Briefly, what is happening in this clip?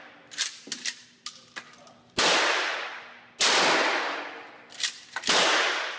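Pump-action shotgun fired repeatedly in an indoor range.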